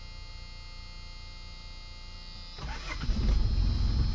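1984 Ford Tempo's four-cylinder diesel engine cold-starting after the glow plugs have pre-heated: a steady hum, then about three seconds in a brief crank and the engine fires right up and settles into a steady idle around 1,000 rpm.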